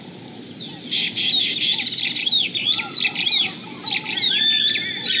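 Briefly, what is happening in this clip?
Several birds calling: repeated bursts of overlapping high chirps and whistled notes.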